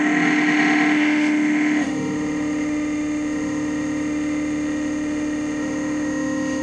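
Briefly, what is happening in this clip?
Z-axis stepper motor of an OpenBuilds OX CNC router running under test, a steady pitched whine that starts abruptly.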